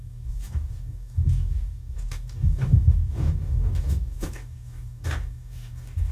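A tabby cat pouncing after a feather wand toy: a run of low thumps and scuffles, loudest about two and a half seconds in, with light rustles and clicks.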